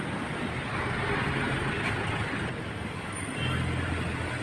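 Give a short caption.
Street traffic: a steady hum of passing vehicles.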